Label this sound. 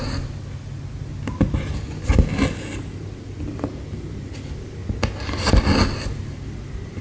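cross-stitching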